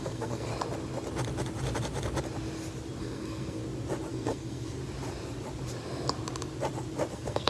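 Pen tip scratching on paper in short, quick drawing strokes, faint, with a louder run of rapid strokes near the end.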